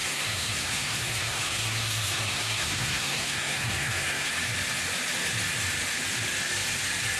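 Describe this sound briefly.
Märklin H0 model trains running on metal track: a steady whirring hiss of wheels and motors with a faint high whine.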